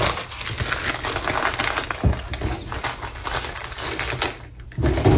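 Sheets of paper rustling and crinkling as they are handled and sorted through, then one sharp knock near the end.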